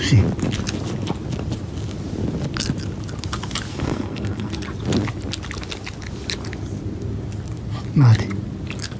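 Dogs chewing and crunching small treats, with faint, irregular clicks and crunches. A brief, falling voice-like sound comes near the start and again, louder, about eight and a half seconds in.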